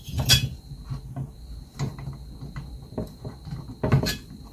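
Light metallic clicks and taps as the cylinder of a Husqvarna 365 chainsaw is rocked by hand to lift it off the crankcase, with two louder knocks, about half a second in and again near the end.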